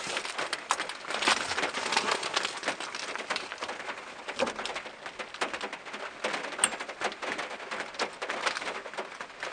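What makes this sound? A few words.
rain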